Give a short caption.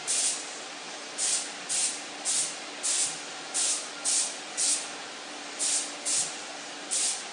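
Air-fed paint spray gun laying down base coat, its trigger pulled and released in many short bursts of hiss.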